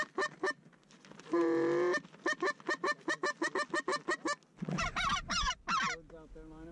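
Hand-held goose call blown in runs of short honks, about five a second, broken by one long held note about one and a half seconds in and followed by a few wavering, clucking notes between four and a half and six seconds in.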